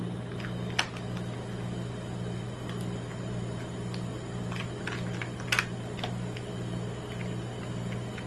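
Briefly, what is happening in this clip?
Refrigeration unit of a rolled-ice-cream cold plate humming steadily and low. Over it, a handful of sharp clicks and crinkles come from the plastic Kinder Joy egg, its foil lid and the toy capsule being opened by gloved hands.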